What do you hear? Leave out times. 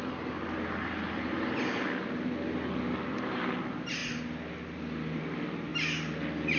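Airbus Helicopters H125 passing overhead.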